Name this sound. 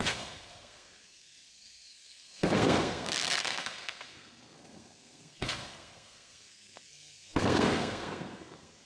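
roman candle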